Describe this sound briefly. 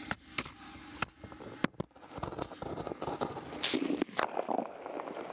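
Camera knocking and scraping against the ice walls of a jiffy hole as it is lowered on its line: a string of sharp knocks over a rough scraping noise.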